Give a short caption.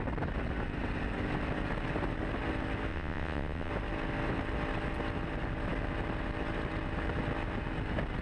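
Arctic Cat Wildcat side-by-side's engine running under way, with tyre and chassis noise from the gravel trail underneath.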